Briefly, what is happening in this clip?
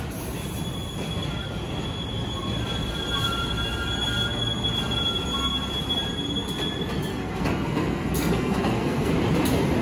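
MTA work train of diesel-electric locomotives (R47 and R156) running through an elevated subway station without stopping.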